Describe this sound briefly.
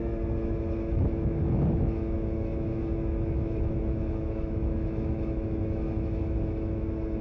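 Aprilia SR 125 two-stroke scooter engine, bored out to 172 cc with a Malossi kit, running loud under way.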